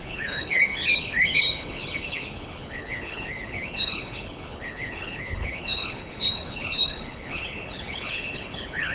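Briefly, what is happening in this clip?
Small songbirds chirping: many short, high chirps in quick runs that come and go over a quiet outdoor background.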